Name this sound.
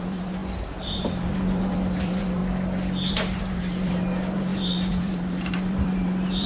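bird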